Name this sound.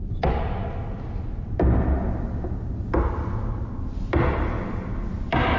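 wood chopping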